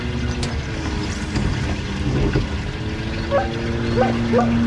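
Bow-mounted electric trolling motor running on spot-lock: a steady whine whose pitch steps up and down as the motor adjusts thrust to hold the boat in place. From about halfway in, a few short rising animal calls.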